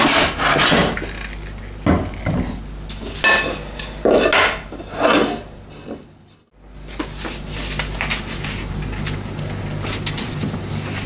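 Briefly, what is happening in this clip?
Bench plane shaving the face of a wooden board in quick, repeated scraping strokes.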